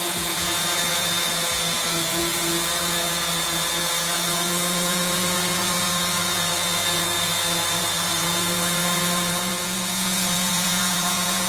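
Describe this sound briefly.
Random orbital sander running steadily, its pad sanding a beech tabletop: a constant motor hum with a faint high whine above it.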